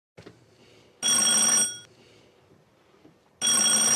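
Electric doorbell ringing twice, each ring a steady, bright tone lasting about half a second; the second ring comes about two seconds after the first.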